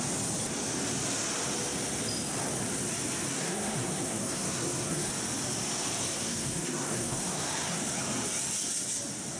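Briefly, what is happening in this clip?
Steady, even noise of a factory assembly hall, much of it from large wall fans running, with no distinct knocks or tools standing out.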